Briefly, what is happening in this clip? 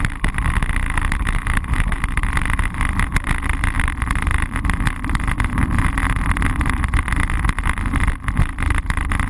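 Steady rumble and fast rattle of a bicycle-mounted GoPro Hero camera picking up road vibration and wind noise while the bike rolls over rough, cracked city asphalt.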